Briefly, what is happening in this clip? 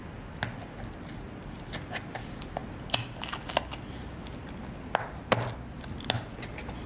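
A small kraft cardboard box being handled and opened by hand: a string of sharp taps and clicks from fingers and cardboard.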